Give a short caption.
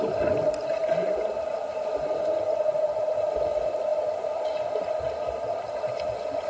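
Swimmers splashing through the water of a pool, over a steady machine hum.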